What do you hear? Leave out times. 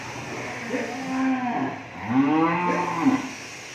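Cattle mooing: four drawn-out calls, the last one the longest and loudest.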